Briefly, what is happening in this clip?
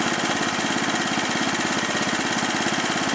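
Briggs & Stratton four-stroke engine of a restored 1979 Landmaster Saturn rotary mower running steadily at an even speed.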